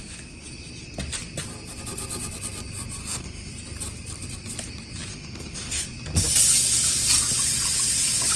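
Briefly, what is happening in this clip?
Scouring sponge scrubbing around a gas range's burner control valves and sheet-metal frame, with scattered small clicks and rubs.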